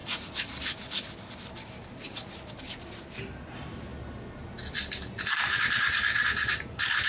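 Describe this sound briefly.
Abrasive rubbing and scraping of a part being sanded by hand, in irregular bursts of strokes.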